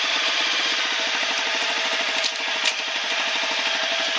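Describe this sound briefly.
Motorcycle engine running steadily while riding, its firing pulses even throughout.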